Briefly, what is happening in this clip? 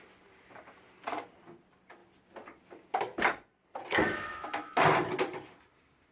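Scattered knocks and rustling in a small room.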